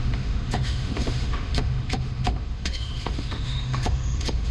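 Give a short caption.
Steel cleaver chopping cucumbers on a thick round wooden chopping block.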